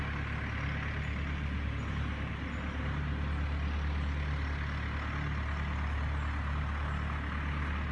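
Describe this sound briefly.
Steady low drone of an idling engine, unchanging throughout.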